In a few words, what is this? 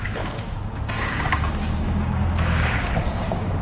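rake on gravel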